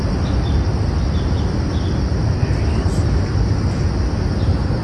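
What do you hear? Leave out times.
Steady low outdoor rumble.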